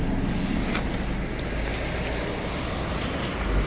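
Scania CityWide natural-gas (GNV) bus idling, a steady low rumble heard from outside the bus, with a few light clicks over it.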